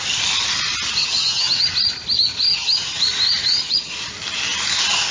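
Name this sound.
RC car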